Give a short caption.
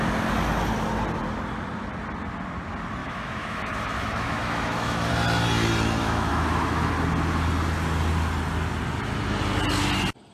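Road traffic passing close by: engine hum and tyre noise swell and fade as cars and a motor scooter go past.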